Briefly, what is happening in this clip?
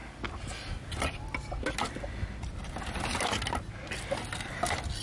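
Dry split kindling sticks knocking and clattering against each other and the clay wall as they are laid by hand into a tandoor oven. The knocks are irregular.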